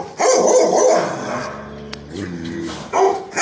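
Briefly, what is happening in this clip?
Shelter dogs barking in their kennels, in repeated bouts with short lulls between them.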